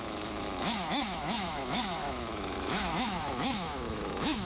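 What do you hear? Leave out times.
Nitro RC buggy's small glow-fuel engine revving up and dropping off again and again as the car is driven, its pitch rising and falling with each burst of throttle.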